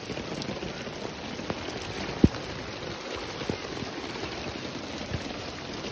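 Rain falling steadily, an even hiss, with a few sharp taps; the loudest comes about two seconds in.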